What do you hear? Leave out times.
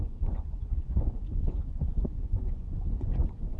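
Wind buffeting the microphone and fast river current slapping against the hull of an anchored fishing boat, in a steady rumble broken by frequent irregular thumps.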